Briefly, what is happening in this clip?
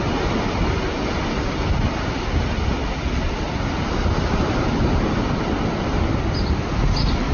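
Wind buffeting the microphone, a gusty low rumble, over the steady wash of ocean surf.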